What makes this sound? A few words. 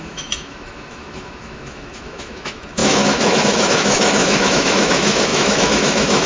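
power tool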